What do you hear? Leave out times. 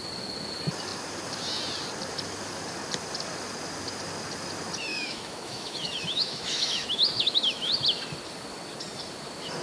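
Outdoor nature sound: a steady high-pitched insect trill.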